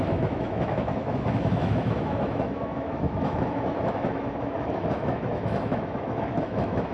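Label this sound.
passing train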